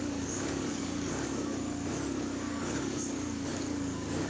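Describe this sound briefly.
Suzuki automatic scooter engine revved under throttle.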